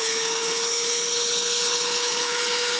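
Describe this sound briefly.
Electric trimmer (compact router) routing the edge of a wooden board with a steady high motor whine.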